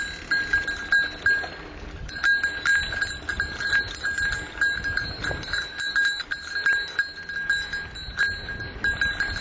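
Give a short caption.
A small bell jingling continuously, warning other riders, over the rumble and knocks of a mountain bike riding a rough trail.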